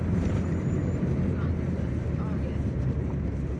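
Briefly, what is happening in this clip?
Steady low rumble of road and engine noise inside a moving car.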